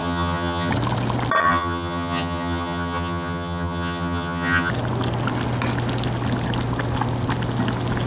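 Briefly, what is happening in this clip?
Thick curry simmering and bubbling in a cast-iron Dutch oven over a charcoal fire, with scattered pops and knocks of a wooden spatula stirring against the pot.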